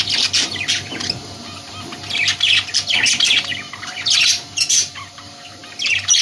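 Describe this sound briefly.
Budgerigars chirping and warbling in quick, irregular runs of short high calls, over a faint steady hum.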